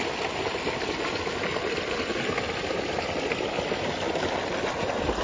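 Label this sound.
gushing water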